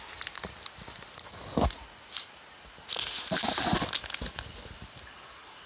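Handling noise from the recording device being moved and rubbed by hand: scattered clicks and scrapes, with a burst right at the start and a longer rustling scrape about three seconds in.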